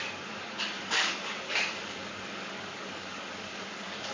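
Steady background hiss of a small room, with three short rustling or scraping noises in the first two seconds.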